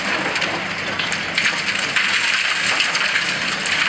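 Concrete rubble crackling and clattering down steadily as a long-reach demolition excavator breaks into a concrete office block, over the steady drone of the machine's diesel engine. The crackling thickens about one and a half seconds in.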